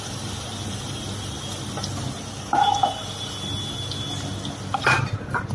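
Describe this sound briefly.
Paneer cubes sizzling faintly in hot oil in a non-stick kadhai while a spatula clicks and scrapes against the pan and a steel bowl as they are lifted out.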